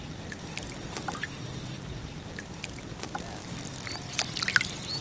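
Reservoir water at a wading angler: scattered small splashes and drips over a steady low rumble, with a few short high chirps in the second half.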